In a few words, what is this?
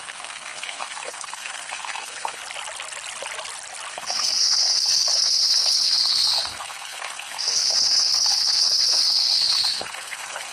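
crested jay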